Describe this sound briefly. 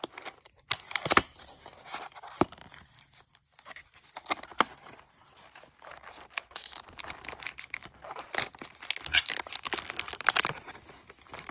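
Plastic wrap and cardboard packaging being torn open and crinkled by hand, with a dense, irregular crackle.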